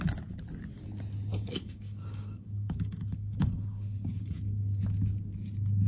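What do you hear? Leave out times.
Small carburetor screws and spacers clicking and tapping as they are picked up and fitted by hand to a Solex carburetor's choke cover: scattered light clicks.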